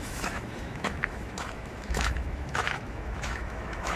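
Footsteps on a gravel path, a step about every half second, over a low rumble.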